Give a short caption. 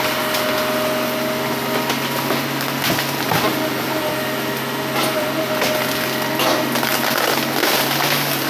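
Hitachi hydraulic excavator running steadily, a constant engine hum with a whine that shifts a little in pitch as the arm moves.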